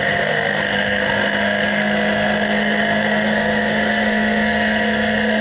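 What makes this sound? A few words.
race car engine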